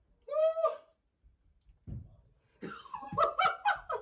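A woman's wordless reaction to tight new heels pinching her toes: a short rising 'ooh' about half a second in, then near the end a rapid burst of short, breathy, laugh-like sounds.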